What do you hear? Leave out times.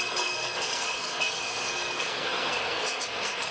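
Portable table saw running, its blade cutting into a wooden dowel that is rotated by hand in a plywood jig so that it is shaved round to size. A steady motor whine with the rasp of wood being cut throughout.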